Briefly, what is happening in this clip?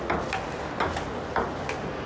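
Ping-pong rally.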